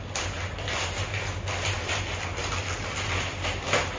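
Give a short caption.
Metallised foil pouch crinkling and rustling as it is handled and cut open with scissors, in many short irregular crackles and snips. A steady low hum runs underneath.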